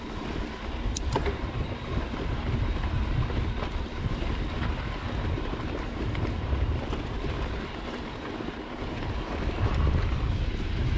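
Mountain bike rolling fast down a loose dirt-and-gravel road: steady tyre and frame rattle under heavy wind noise on the microphone, with a few sharp clicks about a second in and again near the end.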